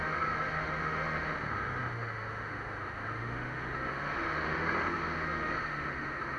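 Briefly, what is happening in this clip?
Kymco MXU 300 ATV's single-cylinder four-stroke engine running under way, its pitch dipping and picking up again several times as the throttle is eased and reopened.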